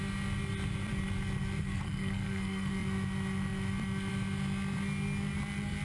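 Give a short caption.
Mazda Miata race car's four-cylinder engine at high revs, heard from on board, pulling hard with its pitch climbing slowly and dropping sharply a few times, over steady road and wind noise.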